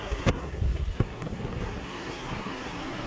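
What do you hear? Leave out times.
Mountain creek rushing steadily over rocks and small cascades.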